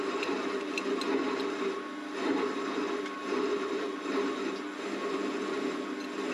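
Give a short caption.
Warco WM180 mini lathe running with a steady motor and gear whine while a CCGT carbide insert turns an aluminium workpiece.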